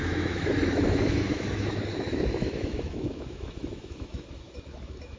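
A light van driving off along the road, its engine and tyre noise fading away over the first three seconds.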